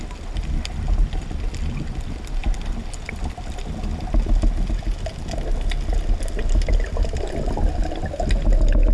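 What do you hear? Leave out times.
Water heard underwater.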